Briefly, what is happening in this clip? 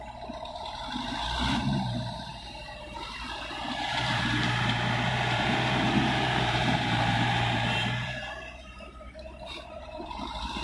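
Diesel engines of a Doosan mini excavator and a small dump truck running under work, with a steady whine over the engine note.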